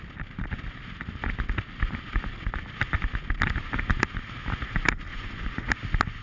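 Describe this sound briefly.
Wind rushing over the microphone while riding downhill, mixed with the scrape and chatter of edges sliding over wind-packed snow.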